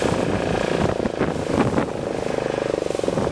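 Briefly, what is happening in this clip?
Boat engine running steadily at sea with a fast, even knocking pulse, mixed with wind buffeting the microphone.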